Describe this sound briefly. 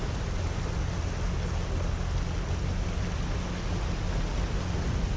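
Floodwater churning and washing steadily as a truck drives slowly through water covering the road, pushing a bow wave ahead of its front wheels. Wind buffets the microphone with a low rumble.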